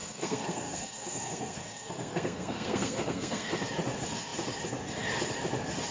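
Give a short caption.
A JR East E257 series electric train passing close by on a curve: rolling noise with wheels clacking over rail joints and a high squeal from the wheels.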